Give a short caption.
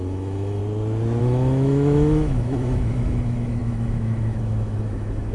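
Kawasaki Ninja ZX-9R's inline-four engine on the road.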